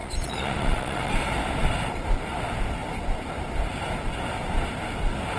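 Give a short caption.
Wind buffeting the microphone.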